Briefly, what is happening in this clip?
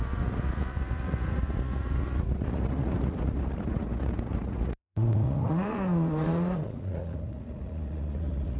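Suzuki Bandit 1200 drag bike's inline-four engine at full throttle, its pitch climbing again and again through the gears.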